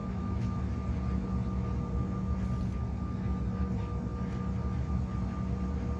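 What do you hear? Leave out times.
Steady jet engine and cabin noise inside a Bombardier CRJ1000 taxiing to the runway, its twin rear-mounted GE CF34 turbofans at low taxi power giving an even hum with a thin whine over it.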